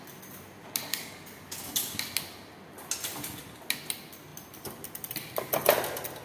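Bicycle trigger shifter and rear derailleur shifting a 7-speed chain up toward the smallest cog while the pedal is turned by hand: sharp clicks about a second apart, with a louder clatter of chain on the cassette near the end.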